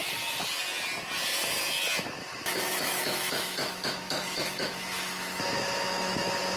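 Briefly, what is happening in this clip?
Wooden blocks being set down and knocked against each other on a board.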